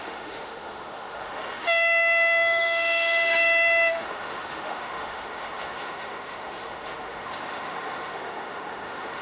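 Narrow-gauge locomotive's horn sounding one long, steady note for about two seconds.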